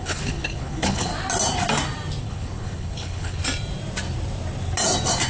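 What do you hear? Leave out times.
Stainless steel slotted spoon clinking and scraping against a wok and a plate as fried fritters are lifted out and set down: scattered clinks and knocks.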